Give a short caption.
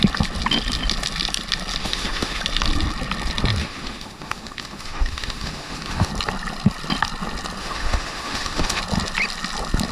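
Underwater ambience on a coral reef, heard through the camera's housing: a steady water hiss with many scattered sharp clicks and an occasional low swoosh of water movement.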